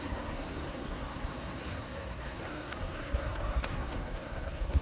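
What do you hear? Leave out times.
Razor MX250 kids' electric dirt bike's motor whining as it pulls away under throttle.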